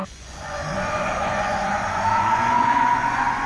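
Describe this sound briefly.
A car driven hard in the distance.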